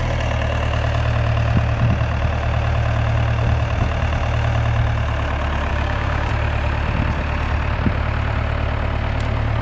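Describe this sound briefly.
Ferguson tractor engine running steadily while working a rear-mounted winch.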